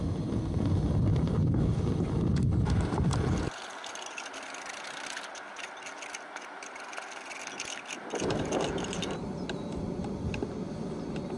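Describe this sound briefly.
Wind buffeting the microphone, a heavy uneven rumble, with a few sharp clicks of a metal spoon against the saucepan and ramekins.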